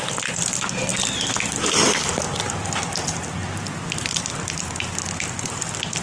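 Water dribbling and dripping from a garden hose nozzle onto a wet concrete patio, with scattered small irregular taps and clicks as the hose and nozzle are handled.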